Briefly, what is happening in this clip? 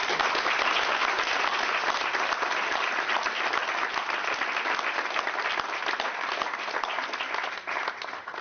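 Audience applauding.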